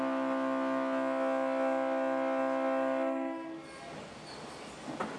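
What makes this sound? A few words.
train horn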